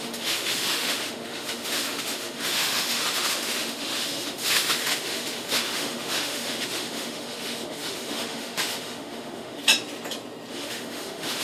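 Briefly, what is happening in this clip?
Hand cleaning a bathroom mirror.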